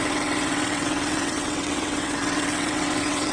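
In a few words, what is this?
air compressor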